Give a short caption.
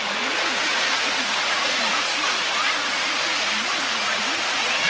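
Steady rush of water pouring over a low concrete weir used as a tubing chute, with faint distant voices and shouts of people in the water.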